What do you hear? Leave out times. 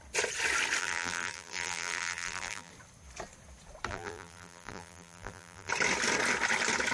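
Water splashing in a metal pot of land snails as they are swished and rubbed by hand, with shells clicking against each other and the pot. A couple of short bursts come first.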